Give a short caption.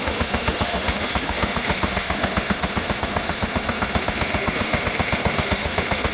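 Single-cylinder stationary engine running and chain-driving a flywheel jaw rock crusher, making a fast, even rhythm of knocks.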